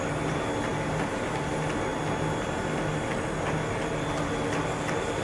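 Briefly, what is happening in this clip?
Food extruder and feeder machinery of a core-filling snack line running: a steady mechanical drone with a few fixed tones and a low hum that pulses irregularly.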